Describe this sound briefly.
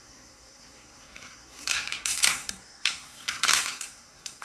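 Plastic six-sided dice clicking and clattering in several short bursts as a rolled handful is picked through and set aside by hand on the table.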